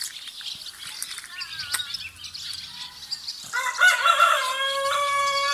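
A rooster crows once, starting about three and a half seconds in: a few quick rising notes, then a long held note that cuts off near the end. Small birds chirp faintly before it.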